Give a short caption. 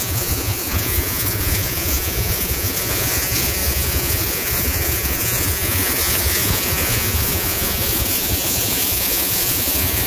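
Water spraying from an expandable garden hose onto floor tiles: a steady hiss like rain.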